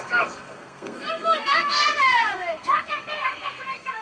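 Children's high-pitched voices shouting and calling out during a youth football match, in a few bursts, loudest about two seconds in.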